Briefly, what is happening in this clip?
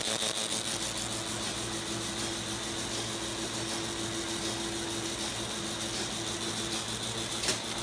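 Card-affixing machine running at production speed: belt conveyors and card feeders clattering in a fast, even stream of clicks over a steady hum and a high whine.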